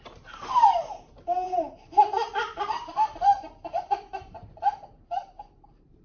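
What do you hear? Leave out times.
A baby laughing out loud in bursts of belly laughs.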